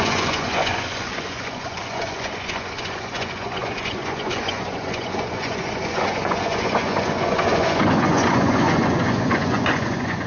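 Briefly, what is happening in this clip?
A one-third-scale, home-built, wood-fired Shay steam locomotive on 12-inch gauge track running past, steam hissing.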